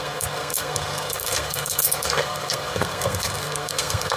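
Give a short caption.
Hand-work on wiring: scattered clicks, rattles and clinks from wires, blue crimp terminals and a crimping tool being handled and squeezed.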